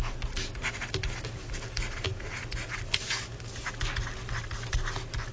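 Stylus writing on a tablet: a run of short clicks and scrapes as words are handwritten, over a low steady hum.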